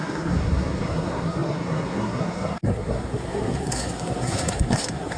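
Wind on the microphone and the flow of a shallow, rocky river. After a sudden cut about two and a half seconds in, sweet corn kernels are poured from a small camping pot into a pan of chopped onions and tomatoes, landing with a scatter of light clicks near the end.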